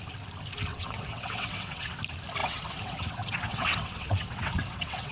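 Water dripping and trickling off a kayak paddle, with small irregular splashes as the blade dips into the water.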